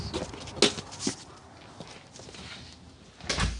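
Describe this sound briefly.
Irregular knocks, clicks and rubbing of a handheld phone being moved and handled.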